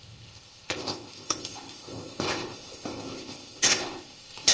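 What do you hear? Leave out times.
Pork and potatoes sizzling in a metal wok, frying in the pork's own rendered fat with no oil added, while a steel spoon stirs them and scrapes and clicks against the pan.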